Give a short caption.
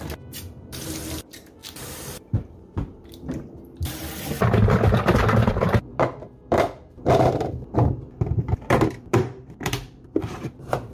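Water running from a tap into a sink in short spells.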